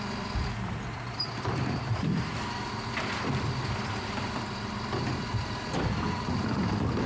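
Mercedes-Benz Econic refuse lorry running steadily while its Terberg electric OmnIDEL bin lifters raise two wheelie bins, tip them into the rear hopper and lower them again. There is a clunk about one and a half seconds in and more knocks near the end as the bins are tipped and come back down.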